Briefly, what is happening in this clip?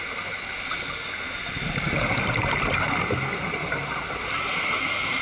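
Scuba regulator breathing heard underwater through a camera housing.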